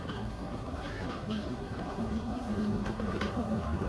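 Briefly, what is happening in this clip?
Big Chute Marine Railway's boat carriage travelling on its rails: a steady mechanical hum over a rumble.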